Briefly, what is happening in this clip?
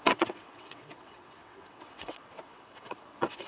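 Short knocks and clatters of cut pallet-wood pieces and a metal speed square being handled and set down on a workbench.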